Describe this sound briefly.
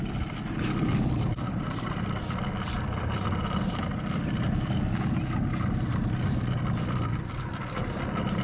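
Small outboard motor running steadily as the skiff moves, with water washing and splashing around the hull.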